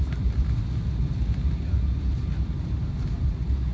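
Jet airliner cabin noise on the landing approach: a steady low rumble of engines and rushing air heard from inside the passenger cabin.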